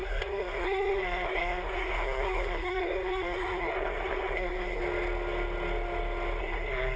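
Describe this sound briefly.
Volkswagen-based engine and propeller of a Sonex light airplane running at low power while the plane taxis.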